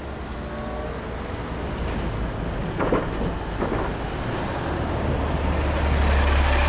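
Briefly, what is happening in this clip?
A large vehicle passing.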